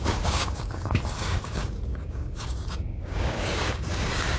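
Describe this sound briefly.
Wet nylon tent fabric and a groundsheet webbing strap rustling and crinkling as they are handled.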